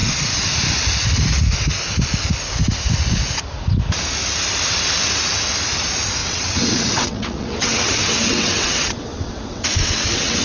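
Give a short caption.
Spray paint hissing from an aerosol can in long bursts as a steel chair frame is coated red, with short pauses between passes.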